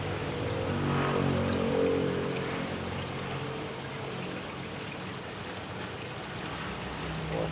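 Aquarium aeration bubbling steadily from an air stone, with a low droning hum that swells between about one and three seconds in.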